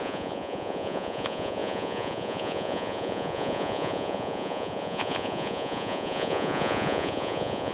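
Steady rush of air and ground noise on a helmet-mounted camera moving down a dirt trail, broken by a few sharp clicks and rattles.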